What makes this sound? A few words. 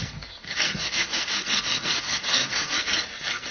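wire brush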